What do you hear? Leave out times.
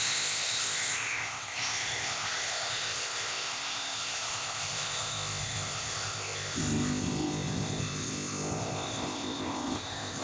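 Corded handheld electric cutter running steadily as its blade cuts through a foam gun-case insert.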